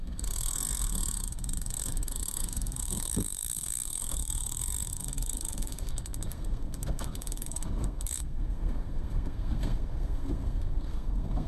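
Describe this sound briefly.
Shimano Tiagra 30W lever-drag big-game reel whirring in several stretches during a fight with a bluefin tuna.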